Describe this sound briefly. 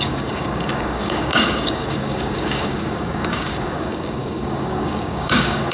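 Four short, sharp clicks of small tools and phone parts being handled during an iPhone repair, in two pairs.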